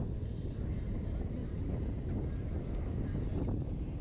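A steady low rumble, with a faint high whine that wavers in pitch during the first second or so and again near the end.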